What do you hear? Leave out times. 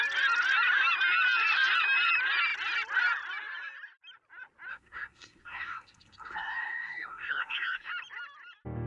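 A flock of gulls calling.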